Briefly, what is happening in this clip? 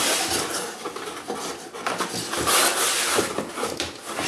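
Corrugated cardboard scraping and rubbing as a cardboard liner is pushed down into a comic box shell.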